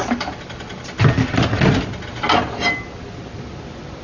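A few knocks and clatters of a nonstick pan against an electric coil burner as oil is poured in and the pan is lifted and tilted to spread it, the loudest a pair about one and a half seconds in, with a short squeak soon after.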